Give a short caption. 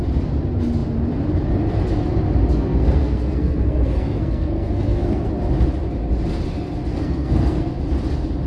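Inside a moving Scania K230UB single-deck bus: its five-cylinder diesel and drivetrain running with a steady low rumble and a whine that rises and falls with speed. Interior panels click and rattle over the road.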